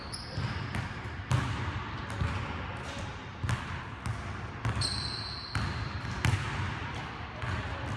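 Basketball bouncing on a gym floor in an irregular dribbling rhythm, the hardest bounces about one and a half, three and a half, five and a half and six and a half seconds in. Two short high squeaks, near the start and about four and a half seconds in, typical of sneakers on a court.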